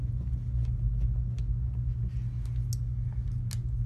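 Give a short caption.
Scattered small sharp clicks and ticks of a precision screwdriver turning the screws of an Ontario Carter Prime folding knife, over a steady low hum.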